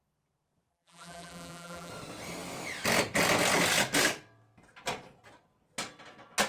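Cordless drill-driver sinking a GRK screw through the back of a metal electrical sub-panel into the wall: the motor runs up with a steady whine, then sounds loudest for about a second as the screw seats. Then come a few sharp metal clicks as the panel's hinged cover is handled.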